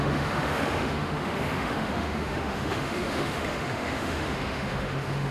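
Steady road traffic noise from a city street, an even wash of passing-car sound with no distinct single event.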